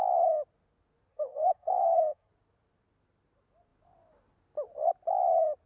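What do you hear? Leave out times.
Spotted dove cooing over and over.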